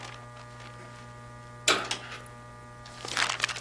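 Steady electrical mains hum, with a sharp rustle of paper being handled about one and a half seconds in and more crackly paper rustling near the end.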